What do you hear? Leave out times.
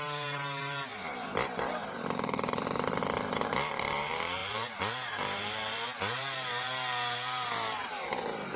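Small Maestro two-stroke chainsaw cutting through a felled coconut palm trunk: the engine is revved up and down.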